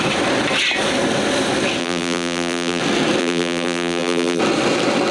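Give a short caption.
Street-stall fried rice being stir-fried in a wok over a gas burner: a steady roar and sizzle, with the metal spatula scraping the pan now and then.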